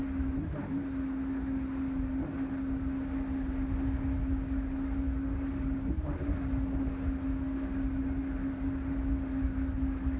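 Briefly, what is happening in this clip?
Motorboat engine running at speed while towing a ride, a steady drone that wavers briefly a few times, over the rushing wash of the wake and wind rumbling on the microphone.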